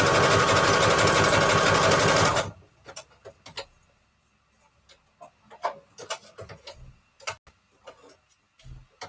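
Electric sewing machine stitching through layered paper scraps with a short stitch, running fast and steadily before stopping abruptly about three seconds in. Scattered light clicks and taps follow as the paper is handled at the machine.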